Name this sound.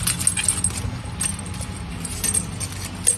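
cat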